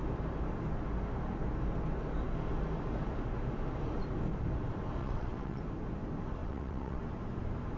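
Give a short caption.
A car driving along a road, with a steady low rumble of engine and tyre noise.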